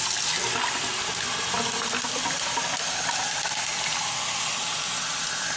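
Kitchen faucet running, its stream pouring into a metal-lined insulated tumbler and filling it. The steady flow starts just after the beginning.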